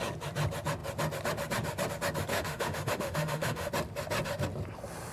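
Cupcake batter with buttermilk being mixed by hand in a bowl: quick, even stirring strokes that scrape the bowl, about eight a second, stopping shortly before the end.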